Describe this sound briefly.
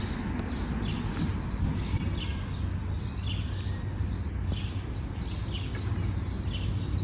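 Outdoor ambience: many short, high bird chirps over a steady low rumble.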